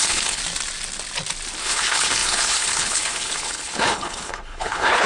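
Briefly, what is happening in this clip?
Plastic tarp crinkling and rustling as it is pulled and handled.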